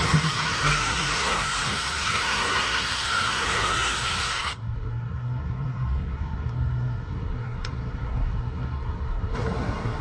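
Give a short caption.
Hammer driving a metal stake into the ground.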